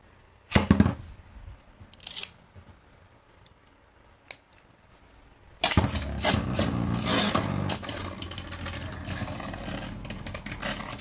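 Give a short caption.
Beyblade spinning tops and their plastic parts clicking and knocking in a clear plastic stadium.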